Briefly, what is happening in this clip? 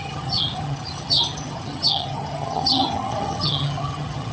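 A small bird chirping over and over.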